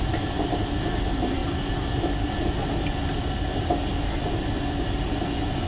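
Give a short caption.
Cabin noise inside a high-speed train running at speed: a steady low rumble with a faint even hum.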